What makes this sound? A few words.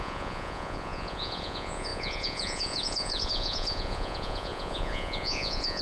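songbird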